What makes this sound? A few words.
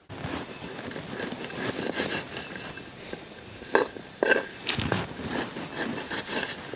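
knife chopping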